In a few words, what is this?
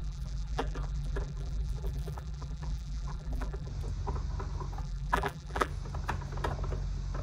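camera lens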